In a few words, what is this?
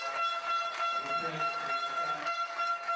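air horn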